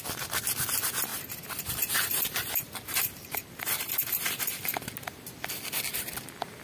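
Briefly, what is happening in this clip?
Small snakehead fish rubbed and scraped by hand against gritty, sandy dirt to clean off scales and slime: a quick, irregular run of scratchy scrapes.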